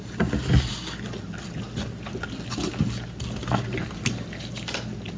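People chewing and biting fried chicken, with faint, scattered short crunches and mouth clicks at irregular intervals.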